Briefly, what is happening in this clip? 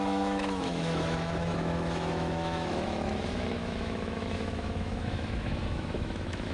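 RC aerobatic airplane's engine and propeller running in flight, one steady buzzing note.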